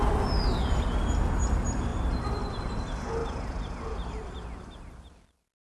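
Outdoor traffic ambience: a steady low rumble with high chirping calls over it, fading out gradually and going silent about five and a half seconds in.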